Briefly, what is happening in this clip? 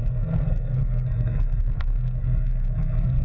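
Steady, loud low rumble of a bicycle ride picked up by a GoPro camera in its housing: wind buffeting, tyres running on the rail-trail path and vibration carried through the bike.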